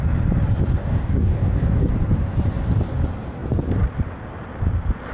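Wind buffeting the camera's microphone as a mountain bike descends at speed, with the rolling noise of its tyres on wet asphalt; a steady low rumble with no break.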